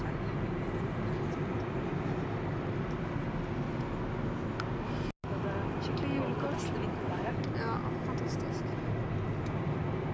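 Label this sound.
car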